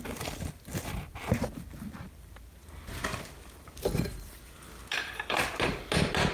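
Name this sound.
hammer tapping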